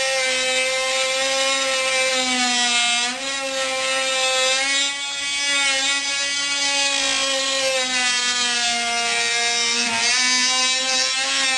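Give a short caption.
Oscillating multi-tool with a plunge blade cutting a vertical line through a painted wood baseboard, running continuously with a loud buzz. Its pitch wavers and dips again and again as the blade bites into the wood under hand pressure.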